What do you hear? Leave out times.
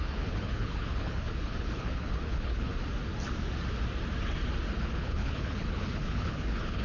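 Steady rainy-night city ambience: a low, even rumble of traffic under a continuous hiss of rain on wet pavement.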